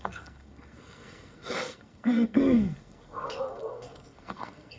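Mouth and breath sounds of a person eating spicy food by hand: a sharp sniff about one and a half seconds in, two short hums falling in pitch just after, and soft wet chewing and lip-smacking.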